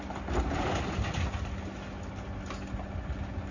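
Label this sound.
garbage truck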